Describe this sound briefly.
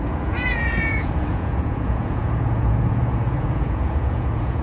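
Domestic cat meowing.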